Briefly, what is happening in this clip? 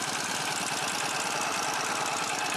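Chang Jiang M1 motorcycle's flat-twin (boxer) engine running steadily just above idle, with a rapid, even beat.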